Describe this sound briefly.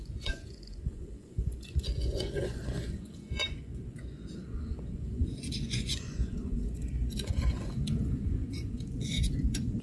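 Slotted metal spatula scraping and clinking against a glass serving dish and glass plates while rice is cut and lifted out, with scattered sharp clinks.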